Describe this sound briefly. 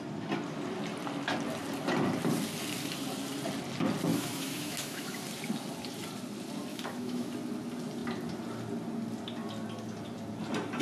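Kitchen work: water splashing in short runs, and utensils and dishes knocking against hard surfaces.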